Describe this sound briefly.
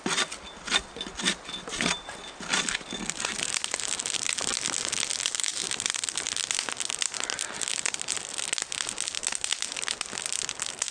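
Campfire of damp wood crackling and snapping as it catches.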